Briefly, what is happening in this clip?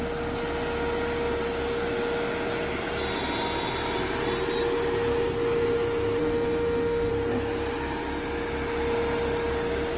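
Dynapac single-drum road roller's diesel engine running steadily as the roller drives over the earth subgrade, with a steady humming tone over the engine noise.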